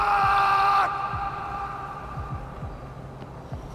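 A young man screaming a long, drawn-out "fuuuck!" while running, loudest for about the first second and then trailing away over the next two, with low thuds of running footsteps underneath.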